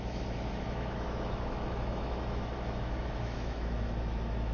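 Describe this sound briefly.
Heavy diesel construction machinery running steadily, a low even engine rumble.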